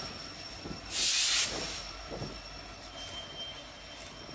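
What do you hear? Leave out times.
Long freight train of coal cars rolling past, with the rumble and clatter of wheels over the rail joints and a thin, high wheel squeal that drifts slightly lower in pitch.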